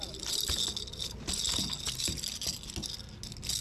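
A striped bass flopping on a wet wooden dock, its body slapping the boards in a scattered series of knocks.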